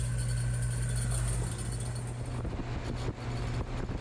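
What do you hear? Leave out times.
Goodman GSZ13 heat pump outdoor unit running in heat mode: a steady compressor hum with the condenser fan's rush.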